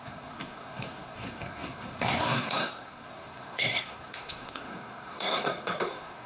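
Steel knife and fork scraping and clinking against a plate while cutting through oven-baked sausages, in three short bouts about one and a half, three and a half and five seconds in.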